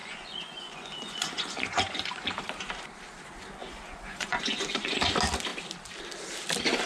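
Cola being poured into a rusty steel motorcycle fuel tank, liquid splashing and gurgling in uneven spurts, loudest about five seconds in.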